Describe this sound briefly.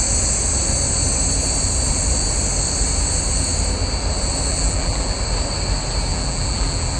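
Insects chirring in a steady, high-pitched chorus.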